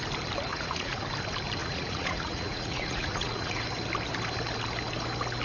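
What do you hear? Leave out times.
Water pouring in a steady stream from a miniature electric pump's outlet onto wet sand, splashing into a small puddle.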